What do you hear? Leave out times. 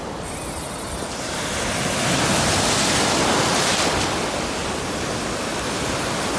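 Surf breaking on a beach.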